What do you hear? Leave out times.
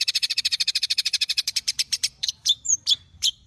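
Recorded songbird calls for masteran training. Rapid, harsh trilled phrases come first.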